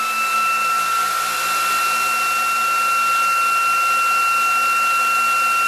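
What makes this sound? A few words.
electric motor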